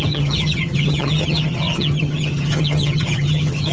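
A flock of young kampung chickens peeping, with many short, high, falling notes overlapping without pause. A steady low hum runs underneath.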